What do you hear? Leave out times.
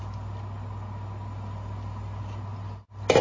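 A steady low hum under soft stirring of chicken and vegetables in a pan.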